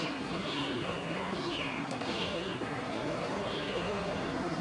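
Small songbirds chirping and trilling in short repeated phrases over steady outdoor background noise, with a low, soft cooing call starting about four seconds in.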